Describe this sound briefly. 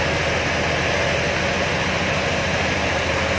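Railway station ambience: a steady low mechanical hum with an even hiss over it, unchanging throughout.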